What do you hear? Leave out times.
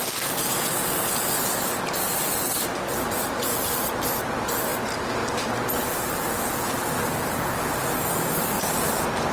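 Aerosol can of penetrating oil spraying at close range onto rusted, seized lathe parts. It hisses in repeated short bursts with brief pauses.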